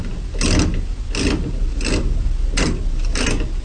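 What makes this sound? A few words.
ratchet screwdriver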